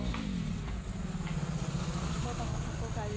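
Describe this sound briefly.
A motor vehicle engine passing close.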